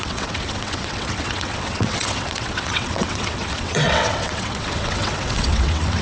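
A knife being batoned into a piece of wood with a wooden baton on a stump: two sharp knocks about two seconds in, a few lighter taps, and a louder knock with a splintering crack about four seconds in.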